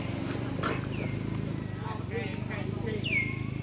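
Monkey calls: three high whistling calls, each dropping in pitch and then levelling off, with shorter, lower calls between them. A single sharp click comes about a second in, over a steady low hum.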